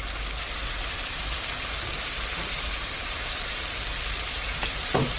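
Dried shrimp, garlic and chilli frying in oil and seasoning sauce in a hot steel wok: a steady sizzling hiss.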